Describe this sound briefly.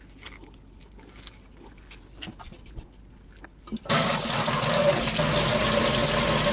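Faucet water running steadily into a stainless steel sink and over a metal shear blade.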